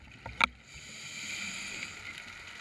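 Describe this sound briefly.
Scuba diver's regulator breathing underwater.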